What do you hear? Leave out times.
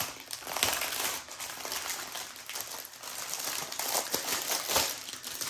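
Plastic packaging crinkling continuously and irregularly as hands unwrap a bundle of bagged diamond-painting drills and pull off its clear plastic sleeve.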